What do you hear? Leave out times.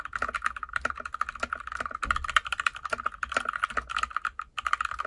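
Fast typing on a GK61x mechanical keyboard with Tealios v2 linear switches lubed with Krytox 205g0 in an aluminum plate, lubed Durock plate-mount stabilizers and PBT cherry-profile keycaps. A dense run of clacky keystrokes, with a few brief pauses.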